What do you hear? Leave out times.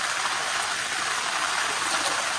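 Steady rainfall, gradually getting heavier.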